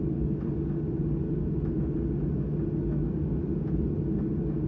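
Steady low rumble of a Boeing 737's jet engines and airframe at taxi, heard inside the passenger cabin, with a few faint light ticks.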